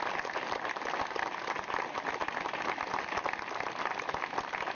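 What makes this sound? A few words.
crowd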